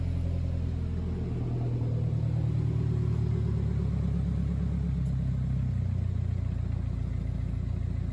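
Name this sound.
car exhaust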